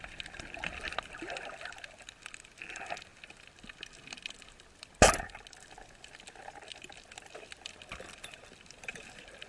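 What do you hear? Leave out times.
Underwater coral-reef sound heard through a camera housing: a steady crackle of tiny clicks, typical of snapping shrimp.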